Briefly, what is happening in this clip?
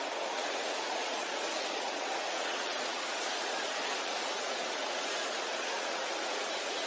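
A large congregation praying aloud all at once: a steady, dense roar of many voices with no single words standing out.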